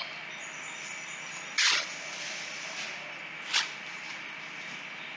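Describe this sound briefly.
Chalk on a blackboard.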